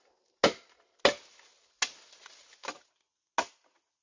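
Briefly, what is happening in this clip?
A blade chopping bamboo: sharp single strikes.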